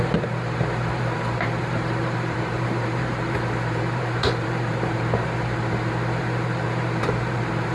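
A steady low mechanical hum, with a few scattered sharp clicks and taps of metal kitchen tongs against a plastic container; the sharpest tap comes just after the middle.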